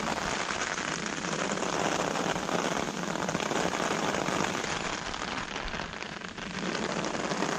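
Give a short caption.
Steady rain pattering on a large umbrella close overhead, a dense spatter of drops with no pause.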